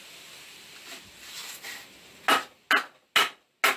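Four blows of a wooden mallet, about half a second apart, knocking a cut-down wooden piece into place on a workbench leg to seat it in its housing joint, a snug fit. Quieter handling noise from fitting the piece by hand comes before the blows.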